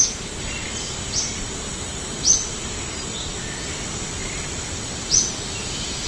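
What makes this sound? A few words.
bird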